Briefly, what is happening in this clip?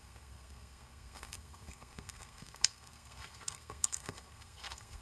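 Thick butter slime being poked and stretched by hand, giving scattered sharp clicks and small sticky pops, a few of them louder than the rest, over a faint steady hum.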